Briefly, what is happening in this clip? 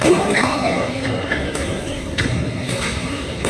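Badminton rally.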